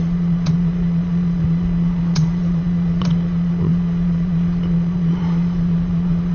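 Steady low electrical hum with faint hiss on the recording, with about four sharp single clicks in the first half, typical of a computer mouse being clicked while adjusting settings.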